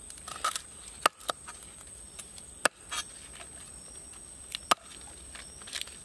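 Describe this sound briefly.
Cleaver chopping garlic on a wooden chopping block: three separate sharp knocks of the blade on the wood, with softer crunchy cuts between them.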